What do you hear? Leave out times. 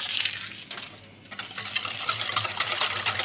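A wire balloon whisk beating a runny egg, oil and sugar mixture in a glass bowl.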